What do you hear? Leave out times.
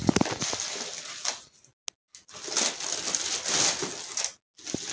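Rustling and crackling of freshly picked broad bean plants as the green pods are pulled and snapped off their stalks, coming and going with a few brief silent gaps.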